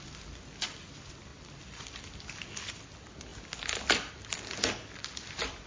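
Red slime squished and pressed by hand, giving sticky crackling and popping. A single sharp click about half a second in, a quiet stretch, then a cluster of crackles from about four seconds as the hand presses down.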